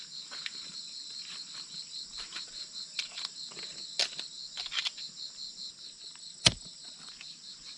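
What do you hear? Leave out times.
Steady chorus of forest insects, a fast pulsing trill. Over it come short rustles, clicks and knocks from hands working through leaves and wet mud, a few of them much louder.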